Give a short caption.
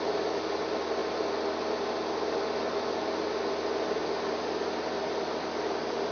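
Steady cabin drone of a high-wing light aircraft in cruising flight: engine and propeller holding one even pitch under a constant hiss of airflow, heard from inside the cabin.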